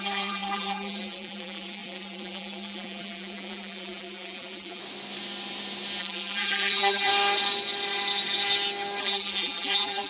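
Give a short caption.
CNC router spindle running with a steady hum and whine while its small bit cuts a wooden board. The cutting noise grows louder and harsher from a little past the two-thirds mark.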